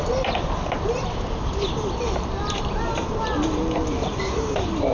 Mellery, Villers-la-Ville, Belgique - Playground
Children playing in a playground and geese shouting on the neighborhood. Mellery is a small and very quiet village.